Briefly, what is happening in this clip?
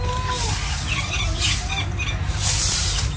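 Farmyard animals and birds calling: several short rising-and-falling calls among many small bird chirps, with irregular soft swishing noises.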